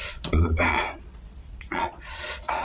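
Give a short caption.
Close-miked chewing and mouth sounds of a person eating rice with canned sardines by hand: a long run of short wet clicks and smacks, with a few longer rustling bursts.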